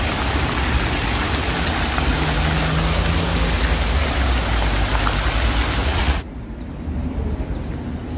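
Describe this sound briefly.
Fountain jets splashing into a stone basin: a steady, dense rush of falling water with a low rumble underneath.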